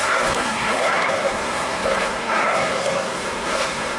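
A domestic cat mewing softly: three or four short, faint mews, each a brief rise and fall in pitch.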